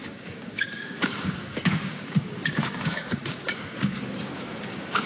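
Badminton rally: sharp, irregular racket strikes on a shuttlecock and players' footfalls on the court, with a couple of brief high squeaks from shoes on the court floor.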